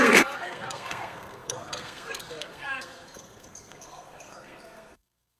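A basketball bouncing on a hardwood gym floor amid faint voices in the gym, growing fainter and cutting to silence near the end.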